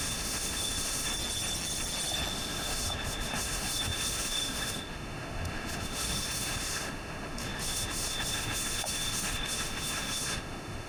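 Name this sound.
fishing reel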